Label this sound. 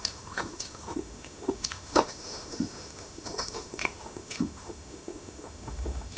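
chewing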